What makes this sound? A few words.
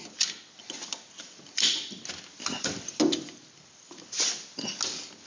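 handling noise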